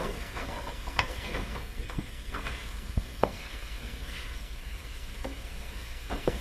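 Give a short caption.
Wooden spatula stirring and scraping sliced asparagus, mushrooms, bell peppers and onions in a metal sauté pan, with irregular clicks against the pan over a faint sizzle of the vegetables frying.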